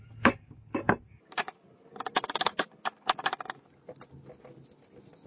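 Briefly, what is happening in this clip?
Hands handling a wooden sword scabbard and steel blade.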